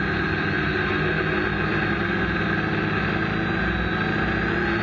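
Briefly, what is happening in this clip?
Quadcopter's electric motors and propellers buzzing steadily, picked up by the camera on the craft.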